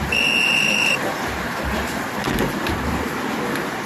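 Two-pole voltage tester's buzzer giving one steady high beep of just under a second as it detects live mains voltage at the outlet, followed by two sharp knocks as the probes are handled.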